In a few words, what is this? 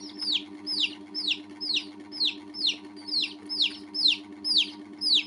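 chick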